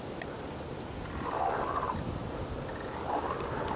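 Fishing reel being cranked in short spurts a few times, each a brief faint whirring tick, as a hooked fish is reeled in.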